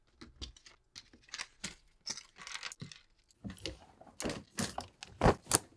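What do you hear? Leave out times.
Photos and tape being peeled and torn off a wall.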